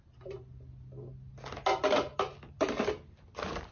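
Handling noise: a quick run of sharp clicks and knocks as hard plastic tumblers are set down, with a short rustle of a woven plastic shopping bag near the end.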